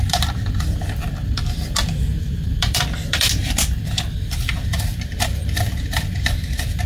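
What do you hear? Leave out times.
Small screwdriver working a screw into a plastic RC transmitter to fit its antenna: irregular light clicks and ticks of metal on plastic.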